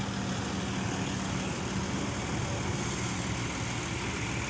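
Heavy diesel engines running steadily with an even low hum: a Kobelco SK200-8 excavator loading soil beside a six-wheel dump truck.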